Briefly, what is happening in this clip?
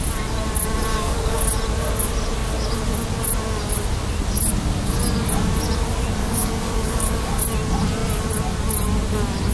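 Cricket chirping.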